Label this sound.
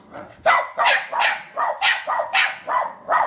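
dog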